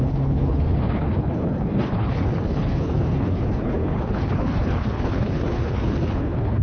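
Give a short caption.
Wind buffeting the microphone.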